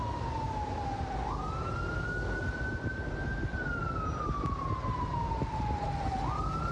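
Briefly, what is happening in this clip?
Emergency vehicle siren on a slow wail. It rises quickly, climbs a little more.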